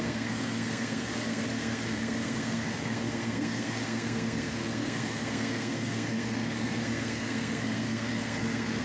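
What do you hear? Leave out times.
A steady motor hum runs without a break under a faint sizzle of vegetables stir-frying in a skillet.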